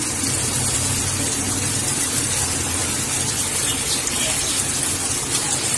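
Steady sizzling of spice paste cooking in coconut milk in a steel wok.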